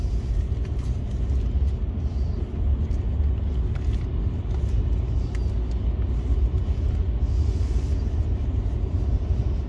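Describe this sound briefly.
Car driving on a wet road, heard from inside the cabin: a steady low rumble of engine and tyre noise, with light ticks now and then.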